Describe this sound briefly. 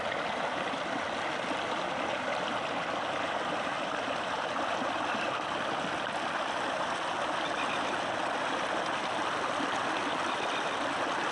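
Shallow floodwater rushing in a sheet over muddy ground: a steady, unbroken wash. Faint, short, high chirping calls come through now and then.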